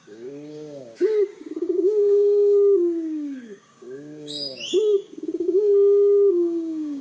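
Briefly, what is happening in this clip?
Barbary (ringneck) dove cooing over and over in a deep, bassy voice.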